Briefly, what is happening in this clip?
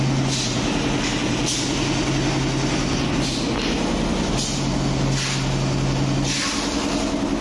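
Workshop machinery noise.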